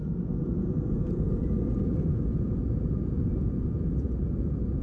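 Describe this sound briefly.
Airbus A319's CFM56-5B turbofan engines heard from inside the cabin.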